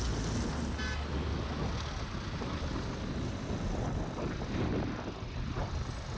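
Steady road traffic noise: car engines running in a slow-moving queue of vehicles.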